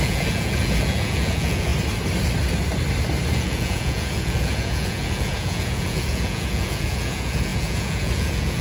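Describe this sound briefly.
Freight train behind a 2ES10 'Granit' electric locomotive rolling past, a steady loud rumble of wheels on rails.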